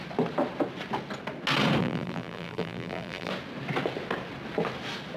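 An office door shut with a thump about one and a half seconds in, followed by scattered light taps of footsteps on the floor.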